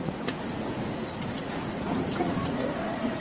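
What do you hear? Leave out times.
Steady high-pitched insect chirring, with a few faint clicks over a faint background hiss.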